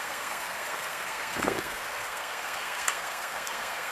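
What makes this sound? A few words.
rain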